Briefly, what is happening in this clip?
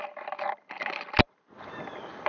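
A few faint, short falling bird chirps over near silence.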